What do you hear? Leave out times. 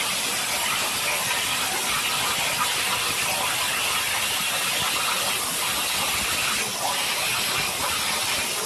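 A 60,000 psi waterjet cutting through a plate: the high-pressure stream gives a loud, steady hiss.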